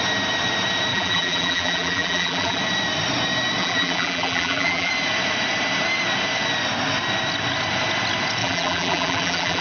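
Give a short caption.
Antonov An-225 Mriya's six turbofan engines running steadily, heard from inside the cockpit as a loud even rush with a steady high whine over it.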